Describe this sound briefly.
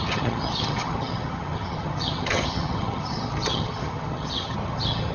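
Small wrench clicking against the car battery's terminal clamps as the cables are tightened back on, a few sharp metallic clicks.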